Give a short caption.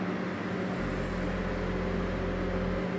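The egg incubator's 8-inch circulation fans running: a loud, steady whirring hum.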